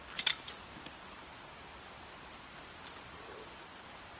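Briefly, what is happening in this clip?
Camping kit being unpacked and handled: a few sharp clicks and clinks over a faint steady hiss.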